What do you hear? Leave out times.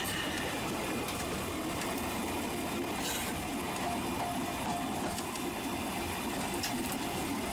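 A tourist train's carriages running along the track, heard from a carriage window: the steady running noise of wheels on rails, without a break.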